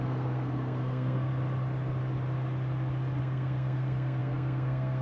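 A boat's engine running at a steady speed, a constant low hum that does not change in pitch, under an even rush of water and wind.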